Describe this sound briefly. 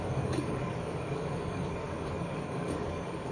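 Steady background noise with a few brief wet splashes as chunks of raw goat-head meat are lifted and squeezed out of a bowl of water.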